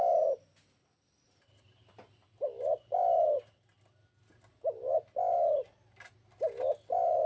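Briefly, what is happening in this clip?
Spotted dove cooing.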